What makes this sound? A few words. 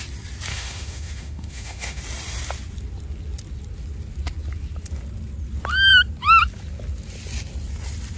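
monkey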